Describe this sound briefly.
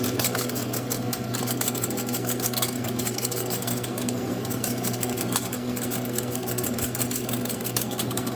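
Rapid, continuous scraping of a hand blade stripping peel off a potato, the peelings flicking into a stainless steel sink, over a steady electrical hum.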